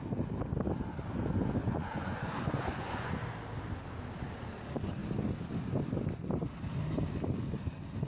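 Road traffic going by on the street alongside, with wind buffeting the microphone as a heavy, uneven rumble. A vehicle passes close about two and a half seconds in.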